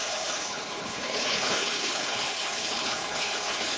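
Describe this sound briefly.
Pneumatic right-angle sander with a small sanding disc spinning against bronze: a steady rasping hiss with a faint whine that wavers up and down in pitch.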